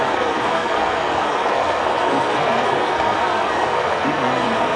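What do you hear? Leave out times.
A vehicle engine idling steadily, with faint distant voices coming and going.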